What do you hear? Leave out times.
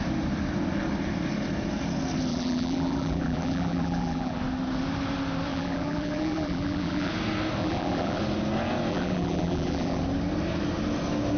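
A pack of winged sprint cars racing on a dirt oval, many engines running hard at once, their pitch rising and falling as the cars go round.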